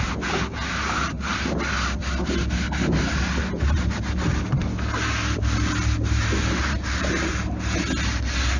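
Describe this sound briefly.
Hand rubbing strokes on wooden trim as oil is worked into the cockpit timber, going on steadily.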